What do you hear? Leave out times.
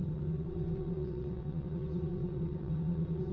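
Inside the cabin of an Airbus A321-211, its CFM56 engines running at idle with a steady low hum and rumble, as while taxiing after landing.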